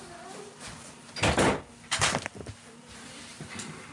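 A door shutting with a loud thump about one and a half seconds in, followed by a couple of smaller knocks.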